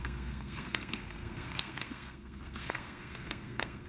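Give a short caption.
Newspaper page being lifted and turned by hand, the newsprint crackling and crinkling in a scatter of sharp little clicks.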